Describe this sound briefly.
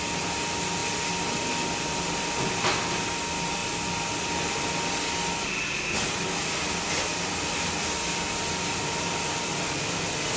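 A steady machine drone with a constant high whine, the even running noise of a fan or blower type of motor, with a faint click or two.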